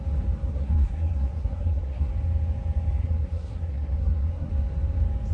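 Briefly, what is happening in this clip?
Steady low rumble of a moving vehicle heard from inside its cabin, with a faint steady hum over it.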